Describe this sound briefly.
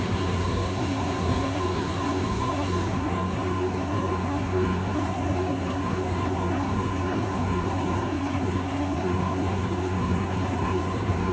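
Citizen L12 CNC Swiss-type lathe running with a steady machine hum and a few fixed tones.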